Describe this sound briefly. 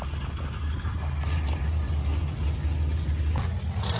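Engines and exhausts of cars and trucks pulling out and accelerating past, running steadily loud.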